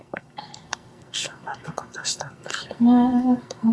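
A woman speaking in tongues (glossolalia) in soft, whispered syllables, then breaking into a sung, held note about three seconds in, with a short second note near the end.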